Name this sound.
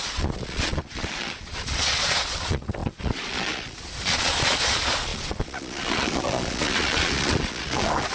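snowboard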